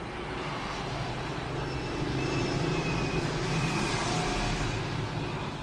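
Background traffic noise that swells in the middle and then fades, as a vehicle passes by.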